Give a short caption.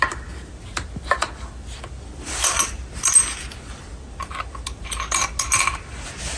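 Light clicks and scrapes of metal parts being handled on an aluminium automatic-transmission valve body as a shift lockout solenoid is fitted into it.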